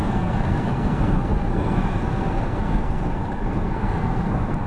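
Steady road and tyre noise inside a moving car's cabin, a low rumble with no distinct engine note, that cuts off abruptly near the end.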